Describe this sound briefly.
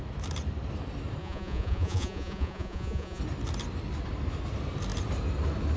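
R160 subway train approaching on elevated track and running close alongside.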